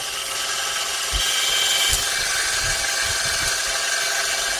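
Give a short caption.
Takisawa 14x40 metal lathe running, its spindle turning and its gear train, which includes a 3D-printed change gear, driving the lead screw for threading.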